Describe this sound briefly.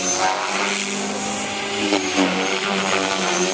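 Align T-Rex 500X electric radio-controlled helicopter flying aerobatics: the rotor and motor whine rises and falls in pitch again and again as the head speed and blade load change through the manoeuvres.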